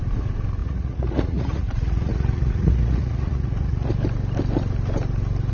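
Motorcycle engine running steadily while riding along a dirt track, with a few short knocks and rattles from the bumps.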